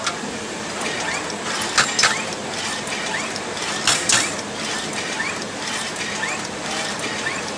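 Automatic chip-assembly machine working on a diced wafer, over a steady machine hum. A few sharp mechanical clicks sound in the first half, and a short rising chirp repeats about every three-quarters of a second after that.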